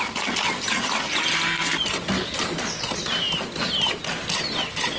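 Milk squirting into a plastic bucket as a cow is milked by hand, a steady rhythm of about three spurts a second. Small birds chirp in the background from about two seconds in.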